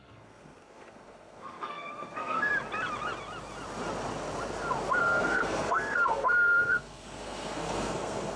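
Birds calling over a steady rush of wind and surf that fades in at the start: a few short calls about one and a half to two and a half seconds in, then longer, held calls with sliding ends about four and a half to six and a half seconds in.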